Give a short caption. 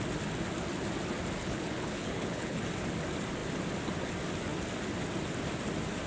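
Waterfall rushing: a steady, unbroken noise of falling water at an even level.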